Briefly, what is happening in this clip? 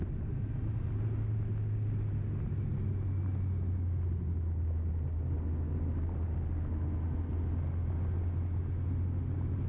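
Kawasaki Z750's inline-four engine running steadily while riding, with wind rushing over the microphone.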